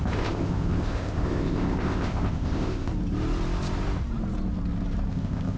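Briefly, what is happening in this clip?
Demolition derby Chevy pickup's engine revving under hard throttle.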